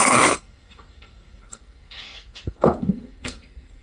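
A loud slurp of someone sipping coffee from a cup, lasting about half a second at the start. Then it is mostly quiet, with a few faint clicks and a short sound near three seconds.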